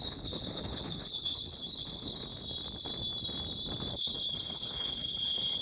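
AMT double-deck commuter train coaches rolling slowly by. Their steel wheels give a high-pitched, wavering squeal over the low rumble of the cars.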